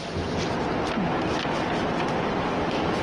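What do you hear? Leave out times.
A sheet of white paper being handled and rustled.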